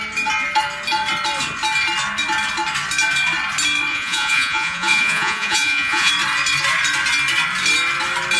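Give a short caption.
Many large cowbells on grazing cows clanking and ringing together in a dense, continuous jangle.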